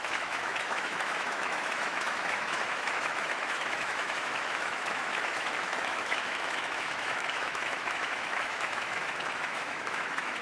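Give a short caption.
Audience applauding.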